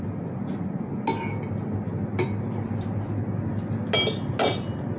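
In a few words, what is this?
cutlery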